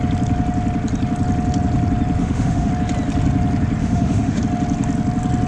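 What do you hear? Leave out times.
Honda four-stroke outboard motor on a small inflatable boat running steadily at low speed: an even, fast low chugging with a constant whine over it.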